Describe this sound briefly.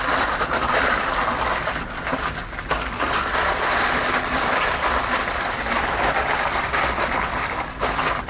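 Beef steaks sizzling and crackling on a barbecue grill: a steady hiss with many small pops.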